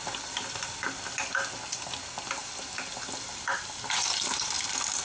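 Hot oil crackling around moong dal vadas deep-frying in a pot, with a couple of sharper pops. About three and a half seconds in, the sizzle thickens as another vada of ground dal batter is slid into the oil.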